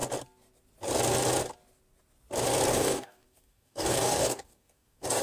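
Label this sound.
sewing machine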